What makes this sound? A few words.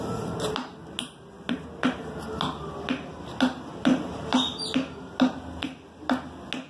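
hammer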